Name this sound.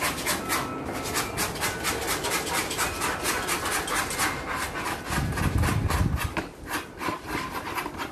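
hide scraping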